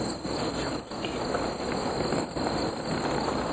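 Crickets chirping in a steady high-pitched pulse, about three chirps a second, over low rustling and faint ticks of hands working a catfish out of a net.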